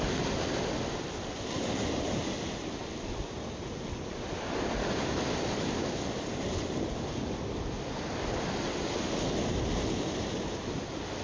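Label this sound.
ocean waves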